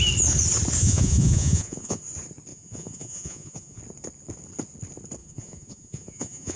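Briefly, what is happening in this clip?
Footsteps on a dirt woodland path: a quick, uneven run of light steps.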